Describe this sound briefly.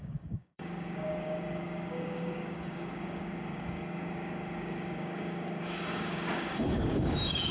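New York City subway train running on steel rails. A rumble builds.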